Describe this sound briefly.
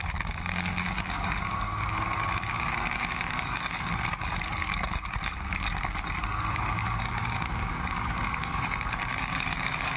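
Racing kart engine heard from on board, running hard without a break. Its pitch rises and falls gently as the kart speeds up and slows.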